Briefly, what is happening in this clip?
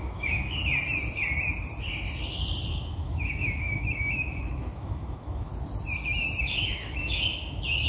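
Wild birds calling and singing all through, a dense mix of chirps and fast trills.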